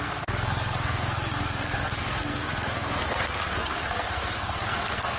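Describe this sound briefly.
Steady rush of swirling water from an artificial whirlpool.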